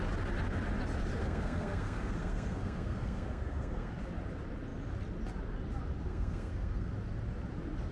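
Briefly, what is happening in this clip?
City street sound.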